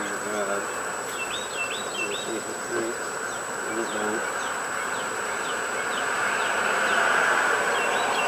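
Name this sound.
insect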